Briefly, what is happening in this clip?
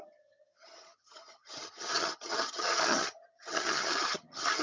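A metal straightedge scraping along fresh cement mortar on a brick wall face.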